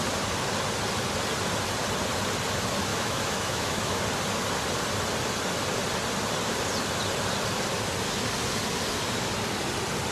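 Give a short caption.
Waterfall cascading over rock ledges into a pool.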